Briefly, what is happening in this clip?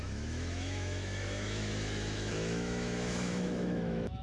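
ATV engine revving hard at full throttle.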